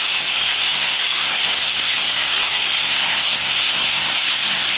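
Heavy tropical downpour pelting a car's roof and windshield, heard from inside the cabin as a loud, steady hiss of rain.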